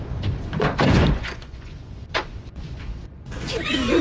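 A front door being shut: a solid thud about a second in, followed by a lighter knock a little over a second later.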